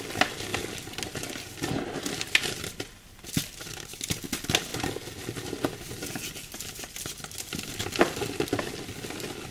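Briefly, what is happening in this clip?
Hands crushing and rubbing soft, dry chalky clay into powder: a continuous fizzy, crackling crunch, the "foamy sizzle" of crumbling chalk, in uneven handfuls with a few louder crunches along the way.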